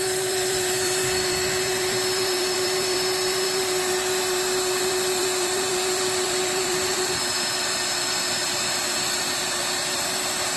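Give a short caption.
Power drill running steadily at full speed with a constant hum, its twist bit boring a mounting hole through aluminum angle.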